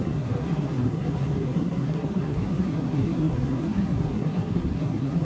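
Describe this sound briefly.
Steady cabin noise of a Boeing 747-400 climbing out after takeoff, heard inside the cabin over the wing: the low, even hum of its four jet engines mixed with the rush of air past the fuselage.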